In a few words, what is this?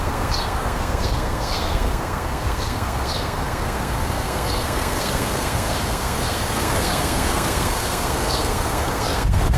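bird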